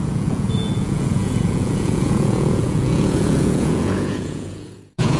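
Motorcycles and cars driving across a railway level crossing: a steady low engine and traffic rumble that fades out about five seconds in. After an abrupt break, another steady loud noise starts.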